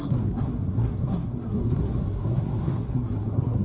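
Steady low rumble of a car's engine and tyres heard from inside the cabin while driving through city traffic.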